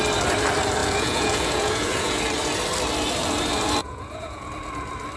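RGT EX86190 Rescuer 1/10-scale RC crawler driving, its stock electric motor and geared drivetrain whining, the pitch rising and falling with the throttle. About four seconds in, the sound cuts abruptly to a quieter, duller stretch of the same kind of whine.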